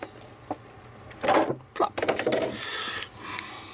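Stiff clear plastic blister packaging crinkling and clicking as it is pressed and handled by hand, with a sharp click about two seconds in.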